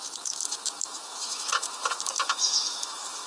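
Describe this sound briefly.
Small bird feeding at a window seed feeder: irregular quick clicks and taps of beak and feet on the feeder and seed, coming in flurries with short pauses.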